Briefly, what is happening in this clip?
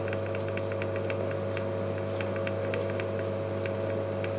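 Low steady electrical hum from the lecture-hall sound system.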